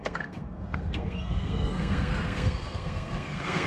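Vacuum cleaner motor starting with a rising whine about a second in, then running steadily as its hose sucks dust out of a drilled anchor hole in concrete. A few sharp knocks come just before it starts.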